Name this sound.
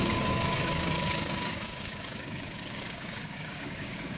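freight train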